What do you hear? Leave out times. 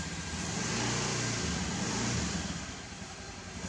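Honda Scoopy scooter's small single-cylinder engine running and revving as the scooter pulls away.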